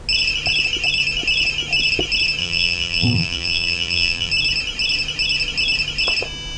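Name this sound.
buzzer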